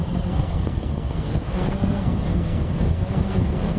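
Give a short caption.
Blade 350 QX quadcopter's electric motors and propellers whirring close to the mounted camera. Several pitches drift up and down together as the motor speeds are trimmed while it holds near the pilot.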